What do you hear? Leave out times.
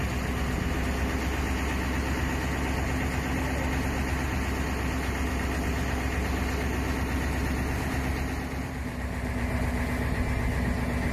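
A river boat's engine running steadily as the boat cruises, a constant low drone.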